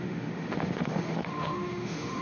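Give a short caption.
Automatic tunnel car wash running: a steady rush of water spray and machinery.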